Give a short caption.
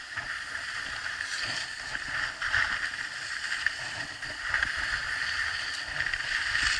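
Skiing down a groomed slope: a steady scraping hiss of edges sliding on packed snow, swelling and fading, with wind buffeting the microphone underneath.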